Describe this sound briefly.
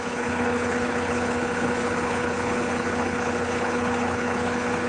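C61 20 steam locomotive standing at the platform, its steam auxiliaries running with a steady whine and hiss and light clicks.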